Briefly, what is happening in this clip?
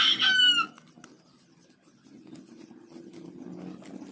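Knife and chisel cutting a wooden spoon blank: a long run of light, sharp clicks as the blade bites the wood.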